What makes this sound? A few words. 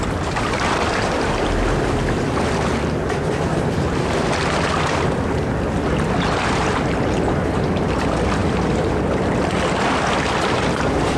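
river water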